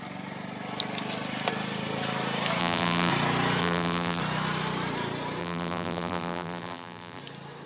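A motor vehicle driving past, its engine growing louder for about three seconds and then fading away over the next three.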